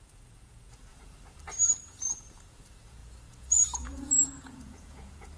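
A squeaky dog toy squeaking as it is pressed at the dog's mouth: four short, high squeaks in two pairs about two seconds apart, with a brief low hum-like tone between the last two.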